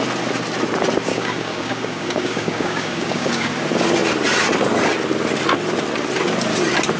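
Volkswagen Vanagon driving over a rough, rutted dirt trail, heard from inside the cab. The engine runs steadily, its pitch wavering up and down from about halfway through, with scattered knocks and rattles as the van jolts over the ruts.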